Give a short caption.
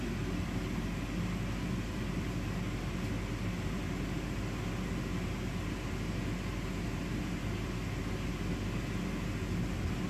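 Bounce house inflation blower running steadily: a continuous low hum and rush of air from its electric fan keeping the inflatable pumped up.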